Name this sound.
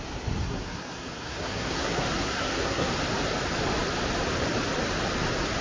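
waterfall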